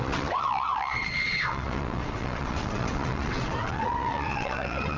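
Fair ride car rumbling along its rails. About half a second in there is a wavering high-pitched wail lasting about a second, and near the end a few high falling glides.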